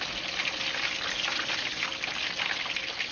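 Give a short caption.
Battered fish fillets deep-frying in hot oil in a wok, sizzling steadily with a fine crackle, the fish nearly done and crispy golden brown.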